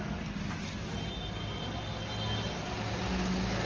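A steady low motor hum that grows louder about three seconds in.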